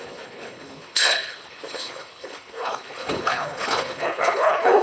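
Metal dog bowl clanks sharply about a second in, then a Rottweiler laps noisily from it in quick repeated strokes, roughly three a second.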